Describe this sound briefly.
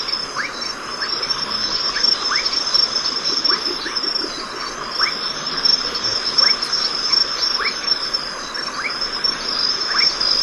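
Rainforest insect chorus: a steady high-pitched trill with many short chirps scattered through it.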